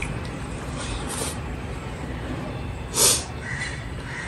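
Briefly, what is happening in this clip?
Close-up eating sounds of someone eating rice and curry by hand from a metal plate: chewing and mouth noises.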